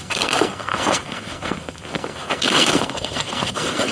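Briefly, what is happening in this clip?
Hands rummaging in a nylon pack: fabric and webbing rustling with scattered sharp clicks.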